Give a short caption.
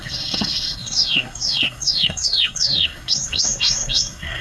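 Yellow domestic canary singing: a fast high trill.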